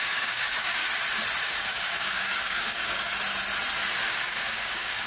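Pan of frying meat and onions sizzling and hissing steadily as boiling water is added and stirred in with a wooden spoon, the sizzle slowly dying down.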